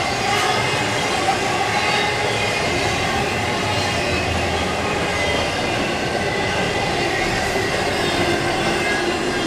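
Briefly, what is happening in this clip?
Freight cars of an intermodal container train rolling past close by: a steady rumble and clatter of steel wheels on rail.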